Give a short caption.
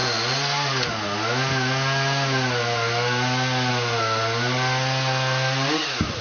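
A gas chainsaw and a Milwaukee M18 FUEL cordless chainsaw cutting through a log at the same time. The engine note repeatedly sags and recovers as the saws bite in, over a steady high whine.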